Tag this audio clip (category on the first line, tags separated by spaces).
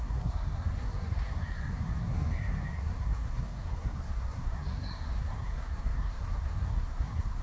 Soundscapes > Nature
alice-holt-forest meadow nature raspberry-pi soundscape